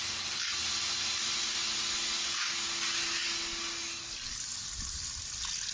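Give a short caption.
Wet-extraction vacuum running.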